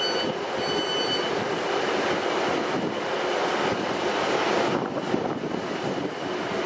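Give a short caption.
Pair of class 90 electric locomotives hauling an intermodal container train slowly past: a steady rumble of wheels and locomotives that grows louder as they draw near.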